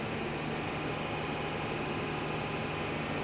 Mont-Saint-Guibert, Belgique - The dump
This is the biggest dump of Belgium. Here, a big noisy engine is turning.